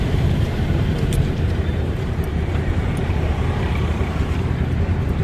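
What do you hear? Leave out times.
Steady low rumble of outdoor background noise, with a few faint light clicks.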